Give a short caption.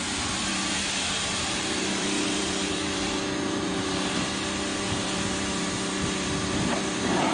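Pressure washer running steadily: a constant motor hum under the hiss of the high-pressure water jet spraying onto a side-by-side's body and tyres.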